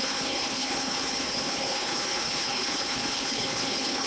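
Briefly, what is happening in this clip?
Spindle of a Mazak H400N horizontal machining center running steadily at about 4,500 rpm with a cold spindle, a steady whine over the machine's hum.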